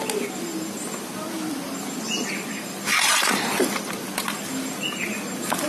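A hand rubbing chilli and turmeric powder into small raw fish on a perforated steel plate: a short loud scraping rustle about halfway through, then a few light clicks against the metal plate.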